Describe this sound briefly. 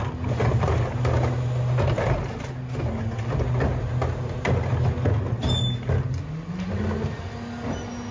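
Battle Motors McNeilus rear-loader garbage truck running with a steady low hum while blue recycling carts are tipped into its hopper, with repeated clatters and knocks of the plastic carts and falling recyclables.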